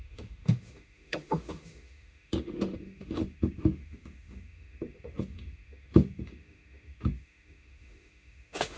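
Screwdriver tightening a worm-drive hose clamp on the hose barb of a PVC vent-filter canister, heard as irregular small clicks and knocks of metal and plastic being handled, with a faint steady high whine underneath.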